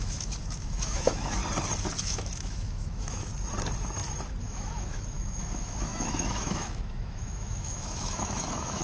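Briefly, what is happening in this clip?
1/10-scale RC rock crawler working its way up a rock face: its electric drivetrain gives a high whine that comes and goes, with bursts of tyres scrabbling and scraping on rock.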